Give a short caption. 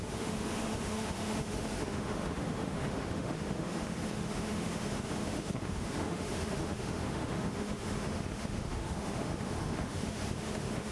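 Multirotor drone's electric motors and propellers buzzing steadily, picked up by its own onboard camera, the pitch wavering slightly as it holds and turns, with wind noise on the microphone.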